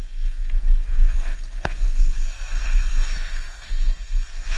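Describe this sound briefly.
Wind buffeting the microphone of an action camera carried by a skier going downhill, under the hiss and scrape of skis carving over snow.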